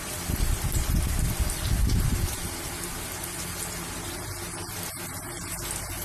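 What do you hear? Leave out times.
Katayif pastries deep-frying in a pot of hot oil, a steady sizzling hiss of bubbling oil.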